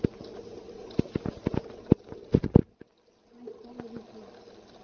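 Spatula knocking and scraping against a frying pan while stirring a thick tomato and onion sauce, a quick series of sharp knocks over a sizzling hiss. It cuts off abruptly about three seconds in.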